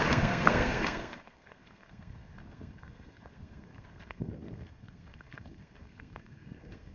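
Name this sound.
bicycle tyres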